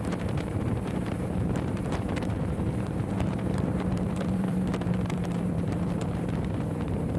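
Dune buggy engine running steadily while driving over sand, with heavy wind buffeting the microphone and scattered short clicks and rattles.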